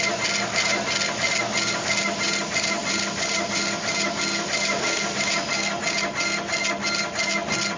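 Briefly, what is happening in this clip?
Laser engraving machine raster-engraving a granite slab: the laser head shuttles back and forth.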